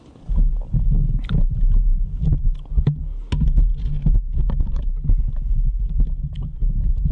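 Handling noise from a camera being picked up and moved about: a loud low rumble against its microphone, starting suddenly about half a second in, with many sharp knocks and clicks throughout.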